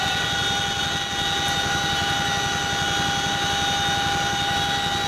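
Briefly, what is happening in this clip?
CH-47 Chinook tandem-rotor helicopter in flight, heard from the open rear cargo ramp. It makes a loud, unbroken drone: several steady high whine tones over a fast, even low beating from the rotors.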